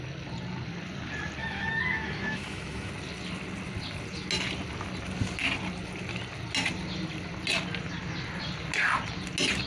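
A metal ladle stirring simmering chicken adobo, scraping and knocking against the metal wok about once a second from about halfway through, over a steady low hum.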